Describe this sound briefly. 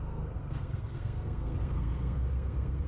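Motorcycle engine running with heavy wind buffeting on a helmet-mounted microphone as the bike rides along the road.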